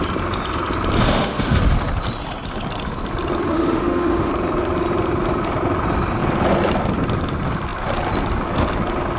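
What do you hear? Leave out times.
Car driving, heard from inside the cabin.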